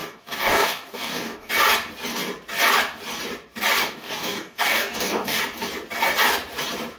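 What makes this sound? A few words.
hand plane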